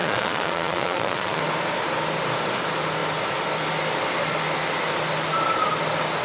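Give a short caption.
Steady mechanical hum and noise, which the person filming takes to be circus machinery.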